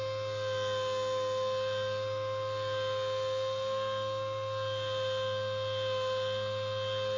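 Pneumatic random-orbit sander fitted with a 180-grit disc, running steadily over a wooden cabinet panel: a constant high-pitched whine over a lower hum.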